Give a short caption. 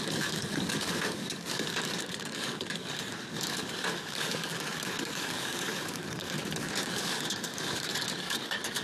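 Dime-size hail and rain pelting a Nissan truck's body and windshield, heard from inside the cab: a dense patter of sharp snaps over a steady hiss of rain.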